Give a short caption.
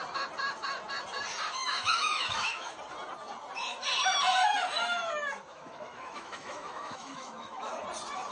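A barn full of chickens: roosters crow again and again, several long crows in turn, over the steady clucking and chatter of the hens.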